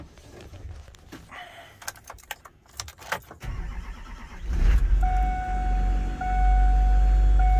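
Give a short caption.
Keys jangling and clicks in the cab.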